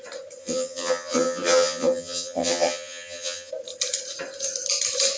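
Hands fastening a plastic zip tie around an ignition sensor wire on a small engine: scattered soft clicks and rustles of plastic and wire being handled, over a faint steady hum.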